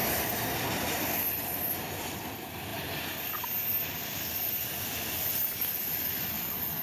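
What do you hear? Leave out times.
Loaded log-carrying freight wagons rolling past on a curved track: a steady rumble of steel wheels on the rails.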